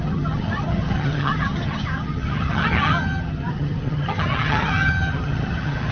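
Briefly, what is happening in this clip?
Busy outdoor market lane: scattered chatter of vendors and shoppers over a steady low rumble of motorbikes riding slowly between the stalls.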